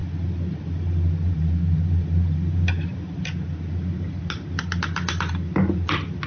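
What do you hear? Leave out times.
Stainless steel mesh strainer shaken and tapped over a plastic bowl while sifting ground spice powder: a few light clicks.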